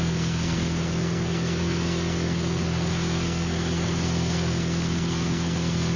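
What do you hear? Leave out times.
Towboat engine pulling a wake surfer up from the water.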